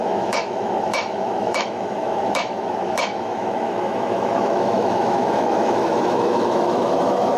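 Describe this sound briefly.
Hand hammer striking red-hot wrought iron on an anvil: about nine ringing blows at a steady pace.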